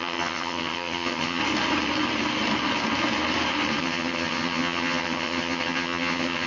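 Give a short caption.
Black & Decker handheld milk frother whisking warm milk in a glass mug. A few light clicks.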